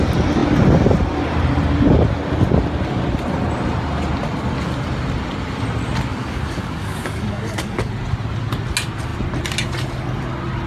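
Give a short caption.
Steady low engine and road rumble heard inside a moving car's cabin.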